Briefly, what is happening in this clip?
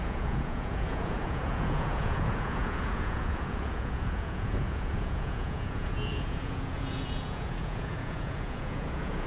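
City street traffic heard during a drive.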